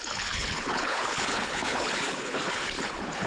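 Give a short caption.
Irregular splashing and sloshing of shallow river water, with wind rumbling on the microphone.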